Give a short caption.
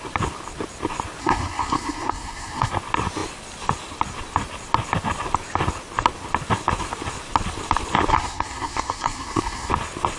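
Mountain bike riding over a rough dirt and mud forest track: a steady rolling rush from the tyres, broken by frequent irregular knocks and rattles as the bike hits bumps.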